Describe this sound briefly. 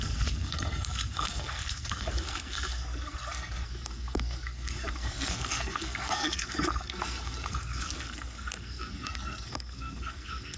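Shallow floodwater splashing and trickling around a clogged street storm drain as leaves and sticks are pulled out of it, with scattered small clicks and knocks.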